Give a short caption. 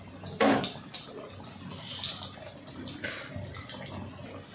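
Battered cauliflower pakoras deep-frying in hot oil.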